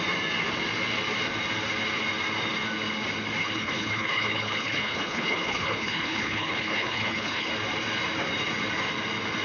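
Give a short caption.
Empty grain hopper wagons rolling past on the rails: a steady rolling rumble of steel wheels on track, with steady high-pitched ringing tones over it.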